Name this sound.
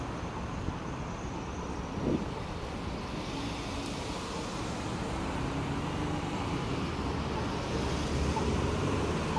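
road traffic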